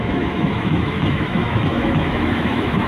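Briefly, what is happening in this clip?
Northern Ireland Railways diesel multiple unit passing close by, its wheels clicking over the rail joints in a steady run of clacks over the train's running noise.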